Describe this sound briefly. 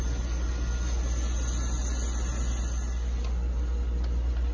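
Outdoor air-conditioning condensing unit running with the power restored, a steady low hum of its compressor and condenser fan.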